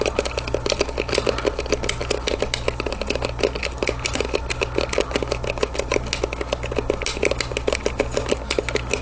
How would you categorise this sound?
Sound effects > Objects / House appliances